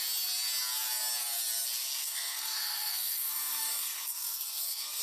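Angle grinder cutting into the metal lower bodywork of a van, throwing sparks: a steady, loud motor whine over a harsh hiss, its pitch dipping and recovering slightly as the disc bites.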